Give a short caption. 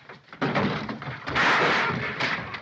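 Slapstick crash of a brass bed frame and falling bodies.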